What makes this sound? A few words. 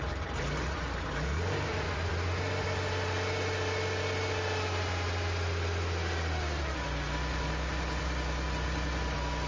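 car engine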